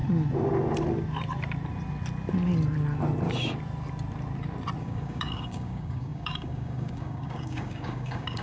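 Forks and spoons clinking and scraping on ceramic plates as two people eat, in scattered sharp clicks, over a steady low hum. Two brief low vocal sounds come about half a second in and again about two and a half seconds in.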